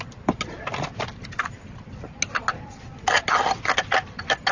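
Metal spoon knocking and scraping against the inside of a mortar while scooping out pounded papaya salad: a run of irregular clicks and short scrapes, busier in the second half.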